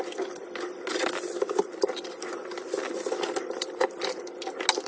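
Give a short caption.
Stiff paper and card being handled: an LP's large printed insert and photo prints rustling, sliding and tapping in short irregular bursts.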